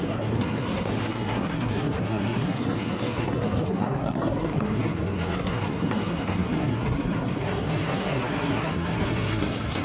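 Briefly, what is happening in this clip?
Loud, steady wind rumble buffeting the microphone of a camera held outside a moving tanker lorry, over the lorry's road and engine noise.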